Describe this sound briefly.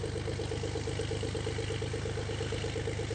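Beechcraft S35 Bonanza's Continental IO-520 flat-six engine idling steadily on the ground, propeller turning, with no change in speed.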